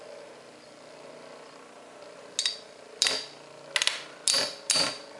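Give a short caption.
Two Metal Fight Beyblades, Hell Kerbecs and Flame Byxis, spinning against each other, their metal wheels clashing in sharp, briefly ringing clicks.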